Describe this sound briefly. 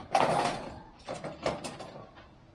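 Wire rack clattering and scraping against the metal fish smoker box as it is lowered and set in place.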